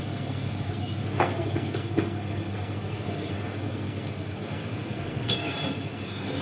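Mustard oil and spices sizzling gently in a karahi over a steady low hum, with a few light clinks of kitchenware, the sharpest about five seconds in.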